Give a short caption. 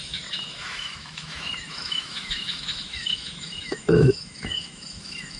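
Night insects, crickets among them, chirping in a steady pattern of short repeating pulses.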